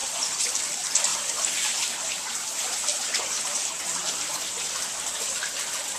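Water from a tiered stone fountain splashing and trickling steadily, with many small drips.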